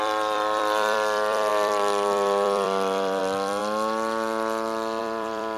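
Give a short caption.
Zenoah G-38 two-stroke gas engine of a quarter-scale radio-control biplane in flight. It grows louder as the plane approaches.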